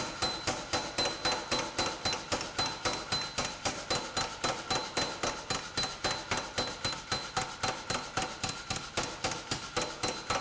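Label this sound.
hammer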